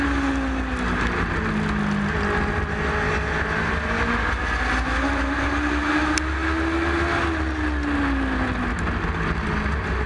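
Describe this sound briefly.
Legend race car's Yamaha 1250 cc motorcycle four-cylinder engine at racing speed, heard from on board.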